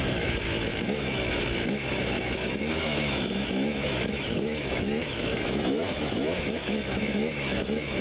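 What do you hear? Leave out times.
KTM 300 EXC Sixdays two-stroke single-cylinder enduro engine being ridden hard.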